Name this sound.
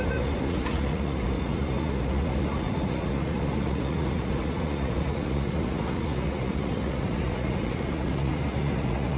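metro train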